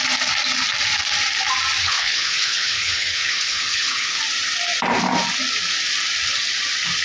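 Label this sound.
frying onions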